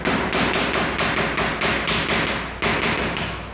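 Chalk writing on a chalkboard: a quick run of sharp taps and short strokes of the chalk against the board, several a second, with brief pauses between characters.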